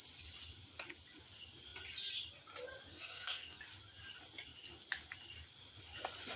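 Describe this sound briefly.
A steady, high-pitched drone of insects in the forest, one unbroken chorus.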